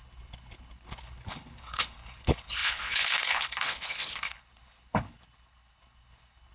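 A gloved hand rubbing and peeling at the surface of a spray-paint picture on newspaper: a crackly, tearing rustle for a second or two in the middle, with a few sharp taps before and after.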